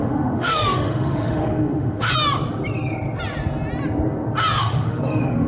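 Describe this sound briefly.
A large gull giving loud, harsh alarm calls.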